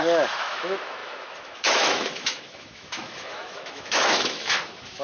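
Two single shots from an AK-style rifle, about two and a half seconds apart, each followed by a fainter report about half a second later.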